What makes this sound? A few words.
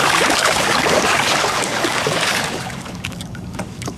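water splashing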